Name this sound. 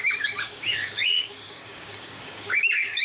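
cockatiel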